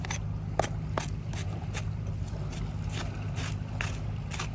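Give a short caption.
Small flat scraper chipping and scraping caked rust and dried clay off a corroded metal telescope tube.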